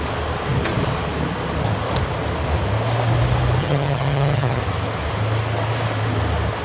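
A car driving: steady road and wind noise over a low engine hum that rises and falls in pitch a few times.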